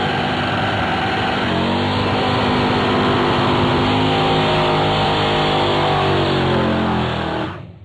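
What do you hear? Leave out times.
Car engines held at high revs during tyre-smoking burnouts, the tyres spinning on the pavement.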